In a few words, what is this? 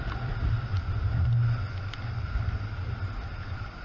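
wind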